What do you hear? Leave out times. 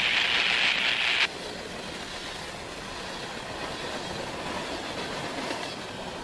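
Freight train cars rolling past, their wheels running steadily on the rails.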